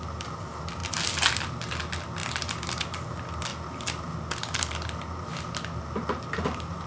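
Foil seasoning sachets crinkling and crackling in the hands as they are worked apart, in irregular bursts, the loudest about a second in.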